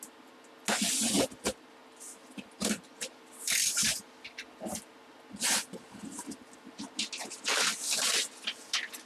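A cardboard box being opened and handled: irregular rustles, scrapes and tearing of cardboard and paper, over a faint steady hum.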